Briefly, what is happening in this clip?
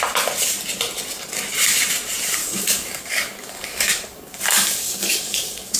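Origami paper being folded and creased by hand: irregular crisp rustles and crackles, with a few sharper snaps.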